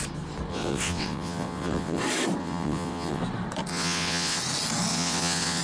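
Polyurethane mounting foam hissing out of a foam gun's nozzle as it is run along the gap between wall and panel, with louder sputtering spurts around the middle.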